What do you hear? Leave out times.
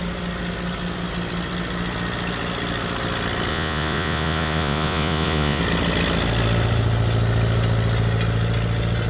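Vintage Ferguson tractor engines running steadily under load while pulling tillage implements through the soil.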